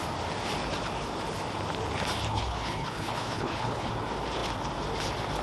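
Steady outdoor background noise with a low rumble, and a few faint rustles from a fabric flag being handled and draped over the shoulders.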